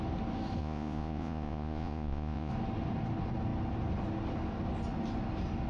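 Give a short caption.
Diesel railcar running, heard from inside the car: a steady rumble of engine and wheels with a constant hum, and a few light knocks from the track.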